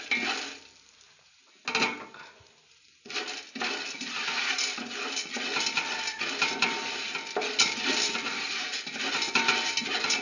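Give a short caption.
Wooden spatula stirring unpopped popcorn kernels in hot oil in a heavy-bottomed biryani pot on high flame: the hard kernels rattle and scrape across the pan.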